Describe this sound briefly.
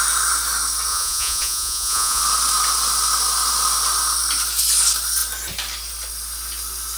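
Implant surgical handpiece running with a steady whine as it drills the implant site in a fresh extraction socket, over a constant hiss of irrigation and suction.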